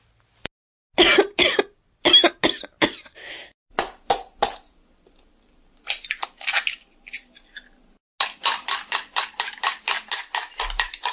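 Light clinks and knocks of small toy metal pots and utensils being handled, first scattered, then a quick even run of taps at about six a second near the end.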